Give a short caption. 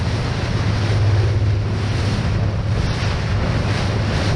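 Fishing boat under way at sea: its engine running with a steady low hum beneath the rush of the foaming wake, and wind buffeting the microphone in repeated gusts.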